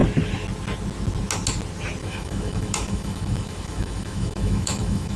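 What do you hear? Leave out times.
Computer mouse clicks.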